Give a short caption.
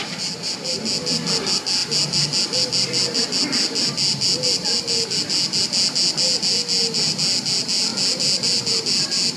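Dense chorus of many crickets singing at once, a high, fast, pulsing trill that holds steady without a break.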